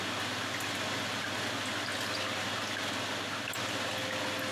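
Room tone: a steady background hiss with a low hum and a faint steady tone, and one faint click about three-quarters of the way through.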